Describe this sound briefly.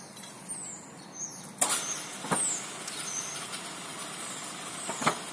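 Four sharp metal clanks from a steel depot gate as it is unlatched and swung open across the tram tracks.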